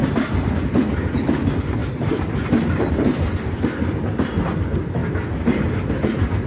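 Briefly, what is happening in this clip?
Loaded coal freight train of open-top wagons rolling past at close range: a steady rumble of steel wheels on rail with a continuous clickety-clack of wheels over rail joints and many sharp clanks.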